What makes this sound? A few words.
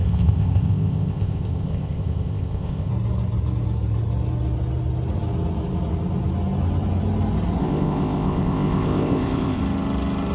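car engine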